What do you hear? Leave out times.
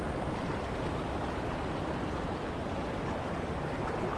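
River rapids rushing over rock ledges: a steady wash of water noise.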